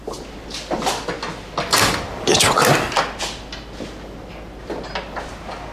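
A door being closed, with two sharp knocks about one and a half and two and a half seconds in, amid lighter clicks.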